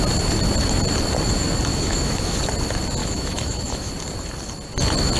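Feral hogs shuffling and rooting on dry ground, with scattered sharp clicks and scuffs, heard through a trail camera's microphone over a constant low rumble and a steady high-pitched hum. The sound fades down and then comes back abruptly about five seconds in.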